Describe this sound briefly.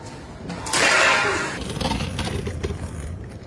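A clattering crash as a boy on inline skates falls onto a concrete floor, his hockey stick and skates hitting the ground.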